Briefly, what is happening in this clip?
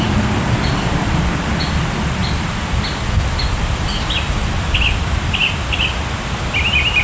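Gusty wind rumbling on the microphone ahead of a thunderstorm, with a bird chirping over and over in short, high phrases.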